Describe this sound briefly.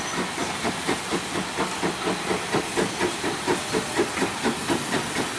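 Steam tank locomotives at work: first BR Standard Class 4 2-6-4T 80080 running with its train.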